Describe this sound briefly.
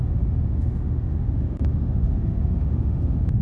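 Road and engine noise heard inside the cabin of a moving car: a steady low rumble with a few faint clicks.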